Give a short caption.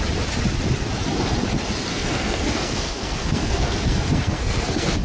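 Wind buffeting an outdoor microphone beside choppy lake water.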